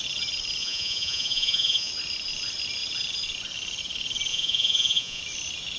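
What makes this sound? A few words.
crickets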